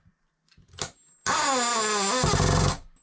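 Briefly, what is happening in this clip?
Cordless drill driving screws into a wooden wall, in three runs of the motor.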